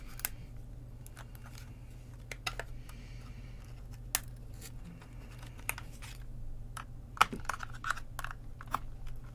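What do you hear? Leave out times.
Plastic laptop battery pack being handled and pried apart by hand.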